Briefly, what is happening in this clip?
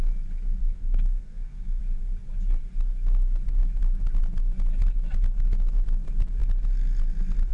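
Open-top Jeep Wrangler JK driving over sand and into shallow water: a steady, loud low rumble of engine and wind on the roll-bar-mounted action camera's microphone, with frequent short knocks and jolts.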